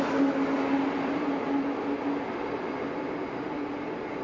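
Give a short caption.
DB double-deck regional train hauled by a class 143 electric locomotive pulling out and rolling past, with coaches and wheels rumbling and a steady hum that rises slightly in pitch as it gathers speed.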